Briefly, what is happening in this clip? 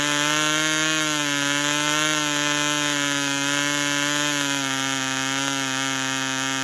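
Tiny Cox .020 Tee Dee model glow engine running with a buzzing note.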